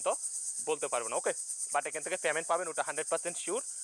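A man talking, over a constant high-pitched hiss with a fast, even pulse to it.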